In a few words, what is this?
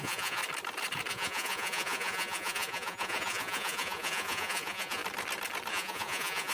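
model steam engine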